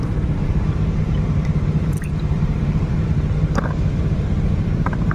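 Peeled pointed gourds rinsed by hand in water in a clay bowl and set down in a clay dish: a few small splashes and soft knocks over a steady low hum.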